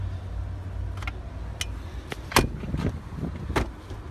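Several separate sharp clicks and knocks from handling the fold-down rear seats of an SUV, the loudest a little past halfway, over a steady low rumble.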